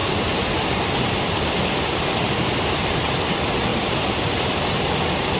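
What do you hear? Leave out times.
Water pouring over a low weir and churning in the white-water rapids below: a steady, unbroken rush.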